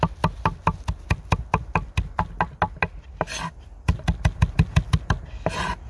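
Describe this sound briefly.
Knife chopping food on a cutting board, a long run of short sharp strokes.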